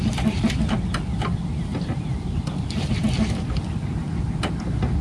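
Steady low rumble with scattered sharp clicks and ticks from rod and reel as a hooked catfish is fought from a small jon boat.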